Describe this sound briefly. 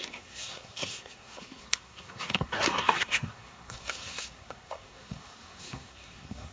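Cardboard packaging scraping and rustling as a plastic drone remote controller is pulled out of its box and handled, with a few light knocks and clicks in between.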